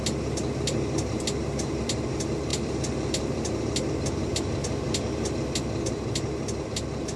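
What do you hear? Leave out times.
Tow truck engine idling, heard from the cab.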